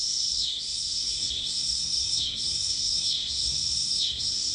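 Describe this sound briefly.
A cicada singing close up.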